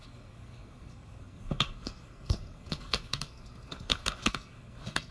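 Rapid, irregular clicking and tapping on a laptop, beginning about one and a half seconds in, with a few loud clicks among softer ones.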